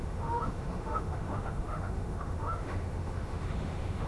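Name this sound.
goose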